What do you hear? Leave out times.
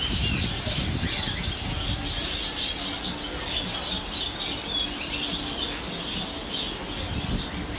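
Many caged songbirds chirping and twittering at once, their short high calls overlapping constantly.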